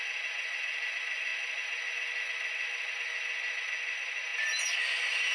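Soundtraxx Tsunami2 EMD sound decoder playing a diesel engine sound through a model locomotive's small speakers, steady and thin with no bass. About two-thirds of the way in, after a click, a louder hissing, scraping sound joins it.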